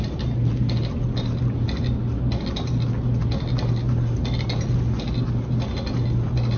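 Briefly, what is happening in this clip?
Guinea pigs chewing hay: a steady run of small, rapid crunching clicks over a low steady hum.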